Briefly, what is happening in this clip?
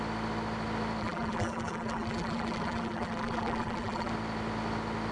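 Old belt-driven circular sawmill running steadily, its power unit and spinning blade making a constant low hum.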